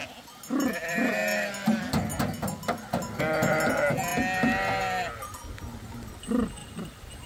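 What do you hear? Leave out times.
A flock of sheep and goats bleating over and over, a dozen or more calls overlapping and following one another, some high-pitched and some deep.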